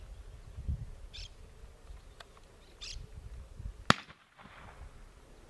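A single shotgun shot about three and a half seconds in, sharp and much the loudest sound, fired at doves flying overhead.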